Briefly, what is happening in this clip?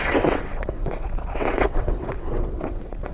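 Close-miked chewing and crunching of fried chicken parts and rice eaten by hand: a dense run of irregular crisp crunches and wet mouth clicks, with a few longer noisy swells.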